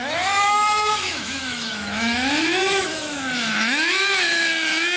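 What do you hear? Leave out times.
HPI Trophy 3.5 nitro buggy's small two-stroke glow engine, geared with a long clutch bell, revving up and down lap after lap. Its pitch climbs on each straight and drops sharply when it brakes for a corner.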